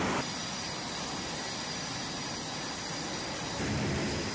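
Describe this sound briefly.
Jet engines on a carrier flight deck, heard over several cut-together takes: F/A-18 Hornet-family jets running with a steady high-pitched turbine whine.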